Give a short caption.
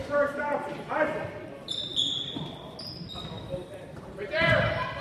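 Youth basketball game in a gym: a basketball bouncing on the hardwood court, with short high squeaks and voices shouting. All of it echoes in the large hall.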